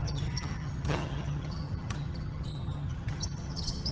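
Basketball bouncing on an outdoor hard court, a few separate thuds, the clearest about a second in, over a steady low background rumble.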